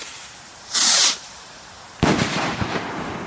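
Black Gemini firework rockets: two short rushing hisses as rockets go up, then a sharp bang about two seconds in followed by crackling, and a second bang near the end.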